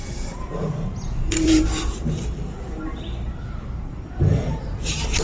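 Pencil strokes scratching along a plastic ruler on drawing paper, with plastic drafting tools sliding over the board between strokes. A sharp tap shortly before the end as a set square is put down on the board.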